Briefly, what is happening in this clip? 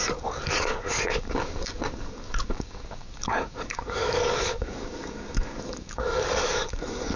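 Close-up sounds of a person eating with the hands: wet chewing and lip smacking of curry and rice, with many short clicks and some crunchy bites.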